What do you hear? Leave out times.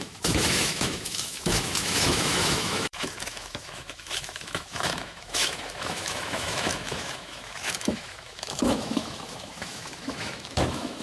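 Irregular knocks, thuds and clatter, with rustling and scraping between them, as of materials being handled and worked by hand.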